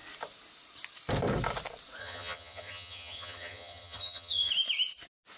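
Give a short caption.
Birds chirping over a steady high insect drone, broken by a dozen or so sharp knocks and thuds at irregular intervals, the loudest events.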